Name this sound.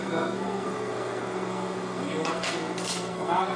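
grinder motor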